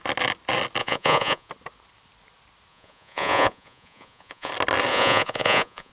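Irregular bursts of rustling, buffeting noise on the glider's onboard camera microphone: a cluster at the start, a short burst about halfway through and a longer one near the end.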